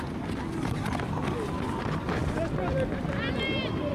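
Field sound of an amateur football match: players and onlookers shouting and calling, with a ball kicked with a sharp thud about a second in and another knock near two seconds. A high shout rises and falls near the end.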